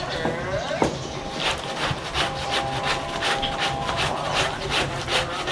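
Wet, soapy laundry being scrubbed by hand against a plastic washboard in a washbasin: rhythmic rubbing strokes, about three a second.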